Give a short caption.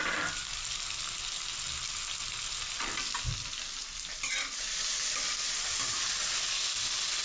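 Chopped onion sizzling steadily in hot ghee with cumin seeds in a stainless steel kadai, at the onion-frying stage of a tempering.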